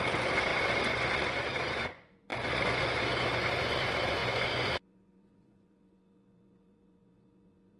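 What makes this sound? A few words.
food chopper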